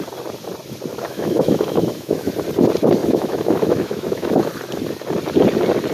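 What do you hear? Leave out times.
Nissan Xterra engine revving unevenly as the truck climbs a steep dirt hill, heard from the foot of the hill.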